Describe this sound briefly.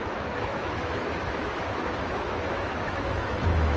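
River water rushing steadily.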